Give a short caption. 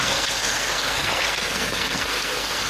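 A horse cantering on grass and jumping a fence, its hoofbeats faint under a steady hiss of outdoor arena noise.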